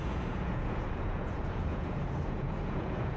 Tsentralnyy rayon, Woronesch, Oblast Woronesch, Russland - Ul. Shishkowa in the morning
recorded from a panel flat, 2nd floor, massive construcion going on opposite of streen. Olympus Recorder
Voronezh, Voronezh Oblast, Russia